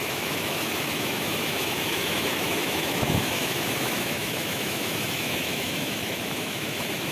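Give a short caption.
Jungle stream cascading over rocks: a steady rush of water.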